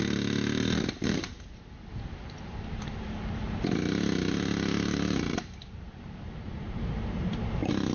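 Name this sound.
air hammer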